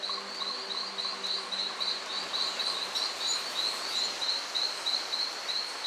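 Insect chirping in a steady high-pitched rhythm of about four pulses a second, over a soft forest hiss.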